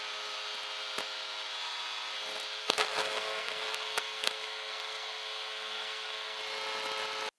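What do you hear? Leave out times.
Light aircraft engine running steadily at takeoff power through the takeoff roll and climb-out, heard from a camera mounted outside on the wing strut.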